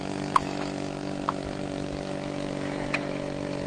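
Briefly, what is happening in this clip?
Two-stroke string-trimmer engine powering a radio-controlled boat, running at a steady speed with an even droning tone. A few short sharp clicks sound over it.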